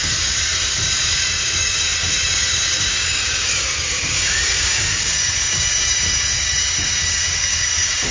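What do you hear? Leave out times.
Cordless drill with an 1/8-inch bit boring through a painted wooden tray.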